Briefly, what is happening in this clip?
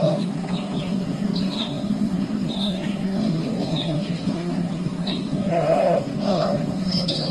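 Wild birds calling: a steady scatter of short, high chirps.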